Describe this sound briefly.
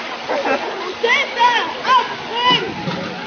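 Children's voices calling and shouting around a swimming pool, with water splashing.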